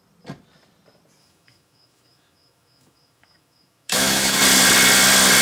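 Ryobi P239 impact driver backing a lag screw out of wood, hammering loudly and steadily once it starts suddenly about three and a half seconds in; before that, only a faint click.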